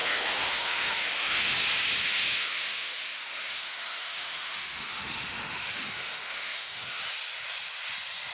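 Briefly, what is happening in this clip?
Backpack rocket belt firing continuously in flight.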